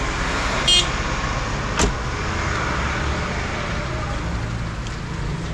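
Steady low rumble of motor vehicle traffic, with a short high squeak about half a second in and a sharp click a second later.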